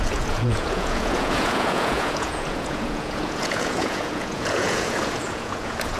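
Sea water washing in, the hiss swelling twice a few seconds apart like small waves breaking, with the faint steady hum of a distant outboard motor underneath.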